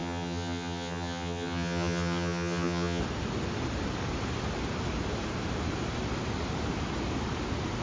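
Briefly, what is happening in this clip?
Upper Spokane Falls on the Spokane River: whitewater rushing over the falls and rapids in a loud, steady rush of water noise.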